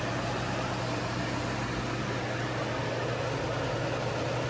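Large drum fan running steadily: an even rush of air over a low, constant motor hum.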